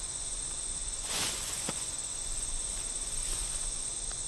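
A steady, high-pitched insect chorus buzzing without a break. About one and a half seconds in there is a brief rustling swish, followed by a small click.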